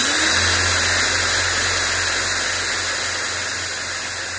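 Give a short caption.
Cordless drill with a small 5/64-inch bit drilling out the metal rivet pin of a Swiss Army knife. It gives a few short trigger blips.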